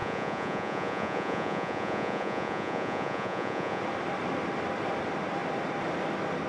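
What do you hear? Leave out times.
Airbus A320-214 cockpit noise while taxiing and lining up: a steady hiss and hum of engines at idle and cockpit ventilation, with no change in level.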